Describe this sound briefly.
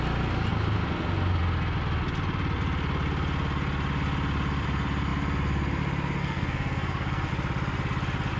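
Woodland Mills HM122 bandsaw mill running steadily, its gas engine driving the band blade through a log cant.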